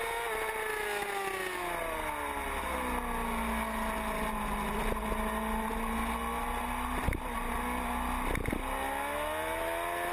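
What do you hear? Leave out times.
Sport motorcycle engine at track pace, its revs climbing under acceleration and dropping off as the bike slows for corners, again and again. Wind rush runs under the engine note.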